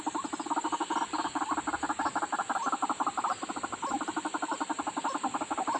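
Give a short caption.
White-breasted waterhen calling.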